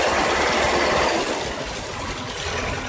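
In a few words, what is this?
diesel engine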